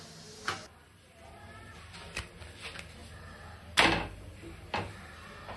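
A few scattered wooden knocks and clicks from a rolling pin and a wooden board being handled while flatbread dough is rolled out. A louder thump comes about four seconds in.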